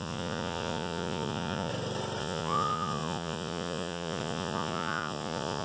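Riding lawn mower's small engine running steadily. A short high call rises and falls about two and a half seconds in.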